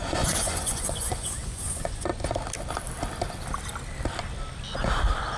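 Light, irregular clicks and ticks from a baitcasting rod and reel during a cast and retrieve, with a brief rushing sound about half a second in.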